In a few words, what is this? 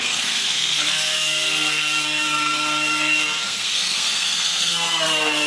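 rotary sander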